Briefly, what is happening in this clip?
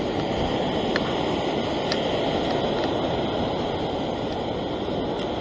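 Sea surf breaking and washing over a rock shelf, a steady rushing noise, with wind buffeting the microphone.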